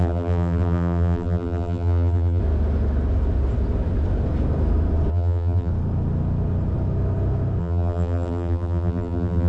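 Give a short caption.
Side-by-side off-road vehicle's engine running steadily under way over a rough dirt trail, heard from the driver's seat, with a few short knocks from the bumps.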